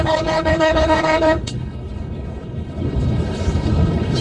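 A vehicle horn holds one steady note, cutting off about one and a half seconds in. Then the rush of tornado wind and heavy rain against the vehicle, growing louder near the end.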